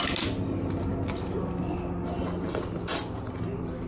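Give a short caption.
Occasional clinks and clatter of dishes and cutlery while a meal is eaten.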